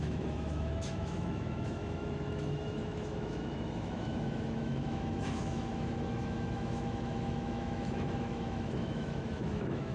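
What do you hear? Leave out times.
MAZ 203 city bus heard from inside the passenger cabin while under way.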